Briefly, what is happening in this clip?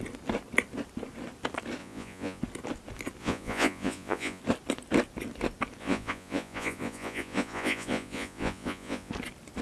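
Close-miked chewing of a mouthful of strawberry and cream cake.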